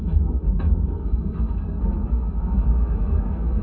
Faidherbe Bridge, Saint Louis, Senegal - Contact Mics on Faidherbe Bridge
Stereo contact mics on hand-railing of Faidherbe Bridge in Saint-Louis, Senegal. Contact mics by Jez Riley French, recorded with Zoom H4 recorder.
16 April 2013, 13:30